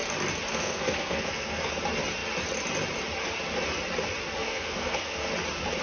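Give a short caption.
Electric hand mixer running steadily, its beaters whipping egg whites with the egg yolks in a mixing bowl.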